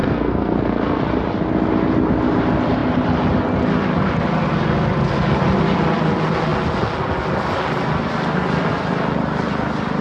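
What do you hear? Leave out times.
Light helicopter flying past.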